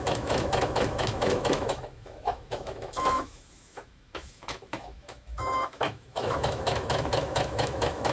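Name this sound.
sewing machine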